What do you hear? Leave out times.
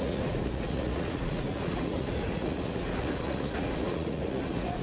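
Freight train cars rolling past at close range: a loud, steady rumble and rattle of steel wheels on the rails.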